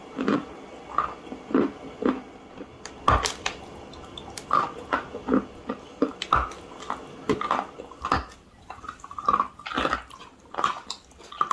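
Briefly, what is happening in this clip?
Crunchy biting and chewing of a lump of chalk and clay.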